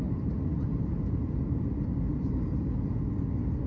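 Steady low rumble of a jet airliner in flight, heard inside the cabin: engine and airflow noise.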